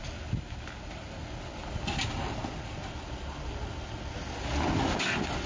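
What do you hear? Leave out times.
Jeep Wrangler Rubicon's engine running at low speed as it crawls over a rock ledge.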